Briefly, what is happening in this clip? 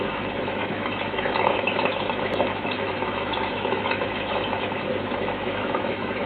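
Aquarium water circulating, heard from inside the tank: a steady rushing and fine crackling of moving water over a constant low hum.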